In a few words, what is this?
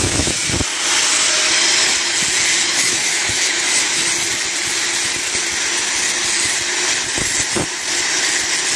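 angle grinder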